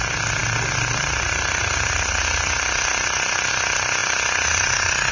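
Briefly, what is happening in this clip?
Xiaomi Mi portable tyre inflator's small compressor running steadily, growing slightly louder, as it pumps a car tyre up to about 30 PSI under the car's load.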